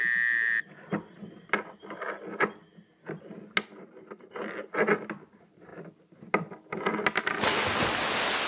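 A high-pitched steady squeal lasting about a second. Then scattered light clicks and knocks, like small wooden puppet figures being moved on a toy stage. About seven and a half seconds in, a loud hiss starts and fades away.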